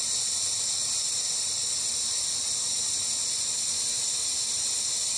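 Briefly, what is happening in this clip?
Compressed-air blowgun blowing a steady, loud hiss of shop air over a small model control surface.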